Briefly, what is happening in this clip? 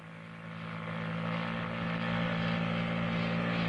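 Motorcycle engine running as the bike rides along, growing louder.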